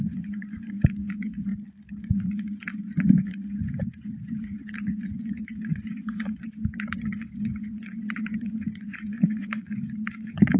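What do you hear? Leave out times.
Muffled underwater water noise with a steady low hum and many irregular clicks and gurgles.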